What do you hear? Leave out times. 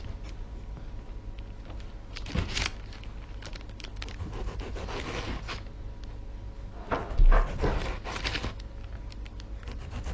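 Kitchen knife slicing a tomato on a cutting board: irregular cuts and soft knocks of the blade on the board, with some handling rustle.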